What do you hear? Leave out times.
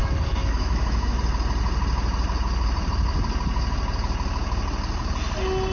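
Freightliner M2 box truck's diesel engine idling steadily, with a heavy low rumble and a few brief sharp sounds over it.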